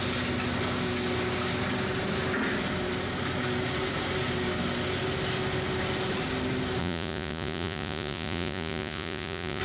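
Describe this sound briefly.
Large Hitachi 670 LCH demolition excavator's diesel engine running steadily under work, with a constant noisy wash around its hum and a lower tone that comes and goes.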